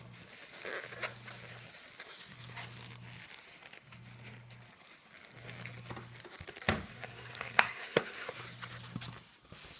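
Long latex modelling balloon rubbing and squeaking under the hands as it is twisted and folded, with a few sharp squeaks about six and a half to eight and a half seconds in. Under it runs a low hum that pulses about once a second.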